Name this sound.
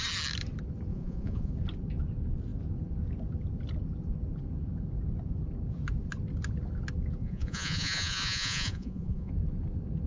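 fishing reel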